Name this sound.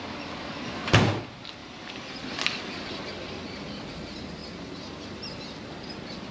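truck door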